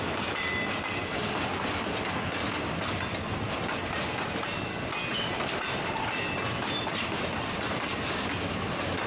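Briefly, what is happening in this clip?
Freight train of empty log flatcars rolling steadily past: a continuous rumble and rattle of the cars, with a quick run of wheel clicks and clacks over the rail joints.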